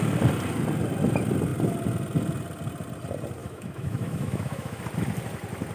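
Motorcycle engine running in second gear while riding a muddy off-road track; its sound dips about halfway through and comes back up near the end. The rider finds the bike slow to pick up.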